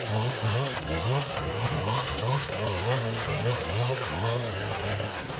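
Stihl FS-561C clearing saw's two-stroke engine running hard while its mulching blade cuts through blackberry bramble. The engine pitch rises and falls over and over as the blade is swung through the brush.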